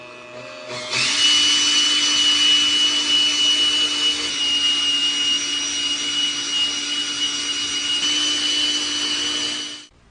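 Small electric power tool running steadily with a constant whine; it comes up to full loudness about a second in and shuts off abruptly near the end.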